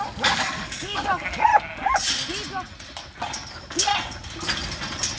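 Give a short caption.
A large mob of sheep bleating over and over, many overlapping calls, while being worked through steel yard pens.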